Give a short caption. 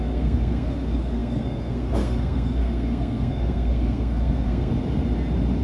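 SEPTA Route 101 trolley running along its track, heard from inside the car: a steady low rumble of the wheels and motors.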